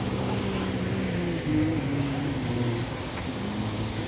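Steady low rumble of the Bono tidal bore's churning water surging up the Kampar River, with bystanders' voices over it.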